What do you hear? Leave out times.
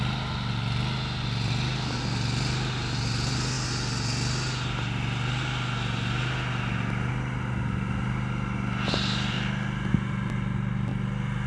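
Exmark Turf Tracer walk-behind mower's engine running at a steady speed.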